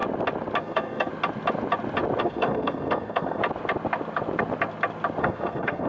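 Fishing boat's diesel engine running under way, with a steady exhaust knock about five times a second over the rush of the bow wave.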